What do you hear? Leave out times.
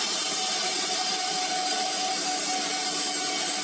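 CNC nesting router cutting grooves into an MDF board: a loud, steady spindle whine over the dense noise of the bit in the board.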